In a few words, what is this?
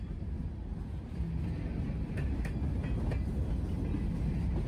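freight train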